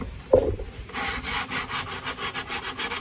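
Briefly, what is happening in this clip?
Sandpaper rubbing in quick back-and-forth strokes on the wooden side of a ukulele body, along the edge where the back meets the sides.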